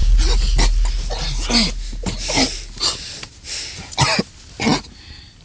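A man's muffled coughing and choking gasps as a cloth is clamped over his nose and mouth. Under it is a deep low boom that fades away over the first few seconds, and there are a few sharp knocks in the last two seconds.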